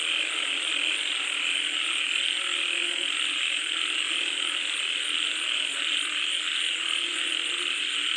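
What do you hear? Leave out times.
A night chorus of many frogs calling at once: a dense, steady din of overlapping high calls, with lower croaks repeating underneath.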